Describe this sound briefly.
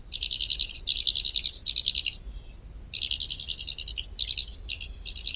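European badger chittering: faint bouts of rapid, high-pitched clicking chatter, one after another.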